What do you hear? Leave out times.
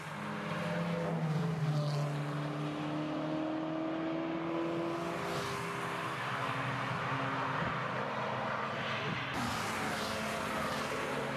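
Several cars driven hard past a race-circuit corner one after another, engines rising in pitch as they accelerate away, with gear changes and overlapping passes.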